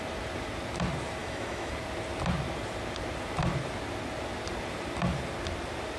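Fingertip taps on an indoor video intercom monitor's touch-screen keypad as digits are entered: four sharp clicks with a dull knock and three fainter ticks, irregular, about one a second, over a faint steady hum.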